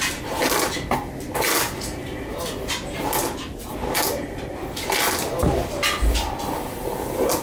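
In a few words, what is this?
hairbrush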